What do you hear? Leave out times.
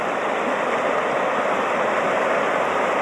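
Fast, shallow river water rushing over a rocky riffle around a bamboo raft.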